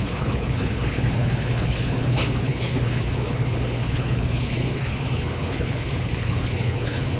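Steady low hum of a store's ventilation and air conditioning, with a few faint clicks and taps.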